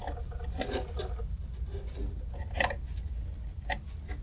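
Plastic clicks and taps of an 8-pin PCIe power cable being handled and pushed into a graphics card's power socket: a few sharp clicks, the loudest at the very start and about three seconds in.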